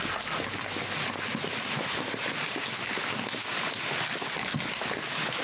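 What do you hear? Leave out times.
Steady rain falling, mixed with a wood campfire crackling and popping in sharp snaps.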